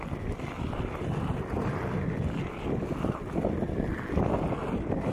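Wind rushing over the microphone of a Onewheel rider moving along a dirt trail, with the low rumble of the board's tyre rolling on the packed dirt. The noise is steady and uneven, with no clear motor tone.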